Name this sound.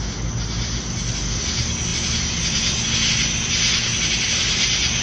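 cricket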